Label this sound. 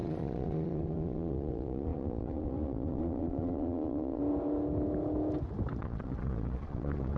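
car engine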